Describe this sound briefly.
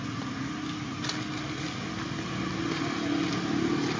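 A motor vehicle passing on a road.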